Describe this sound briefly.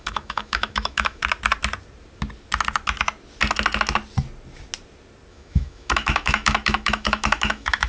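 Typing on a Keychron K2 mechanical keyboard whose switches have been freshly lubed with Krytox (205 on the switches, 105 on the springs): a steady stream of key clacks.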